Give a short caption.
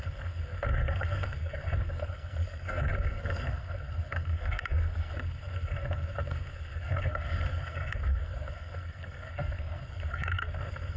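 Water rushing and splashing against the hull of a small plywood sailboat sailing heeled in choppy water, with wind buffeting the microphone as a low rumble.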